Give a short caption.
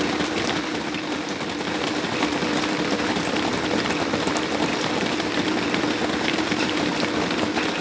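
Steady rain falling, a dense patter of drops with a faint low steady hum underneath.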